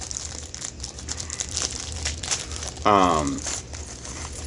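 Plastic bags of Lego pieces crinkling as they are handled and rummaged through. A brief falling hum from a man's voice comes about three seconds in.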